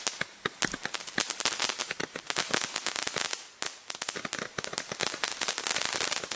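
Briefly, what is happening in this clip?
Nico Kanonenrohr ground firework burning.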